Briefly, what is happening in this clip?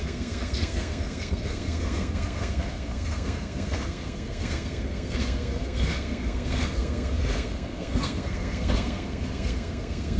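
Freight train's covered hopper cars rolling steadily past, a continuous heavy rumble with the steel wheels clicking and clacking over the rail joints.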